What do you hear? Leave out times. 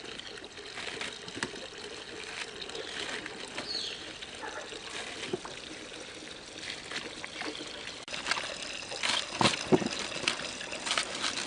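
Water trickling and pouring.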